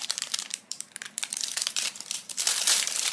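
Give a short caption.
Foil chocolate-bar wrapper crinkling and rustling as it is torn open and peeled back.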